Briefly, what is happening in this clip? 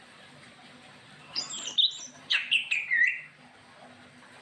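Recorded songbird calls played from a small box speaker set inside an empty bamboo birdcage.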